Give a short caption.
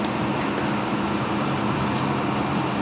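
A steady engine hum, an idling motor running without change, with a few faint clicks over it.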